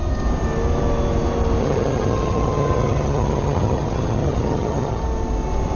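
Fire engine's Federal Q mechanical siren winding down in a slow, falling whine over the steady rumble of the truck's engine and tyres, heard inside the cab.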